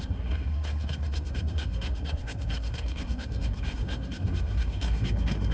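Knife blade scraping a stick of wood in quick, even strokes, several a second, shaving off fine dust and scrapings for fire tinder.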